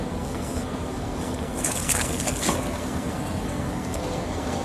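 Steady low rumble and hum of a boat engine in the harbour. About two seconds in there is a brief patch of splashing as the hooked black bream thrashes at the surface.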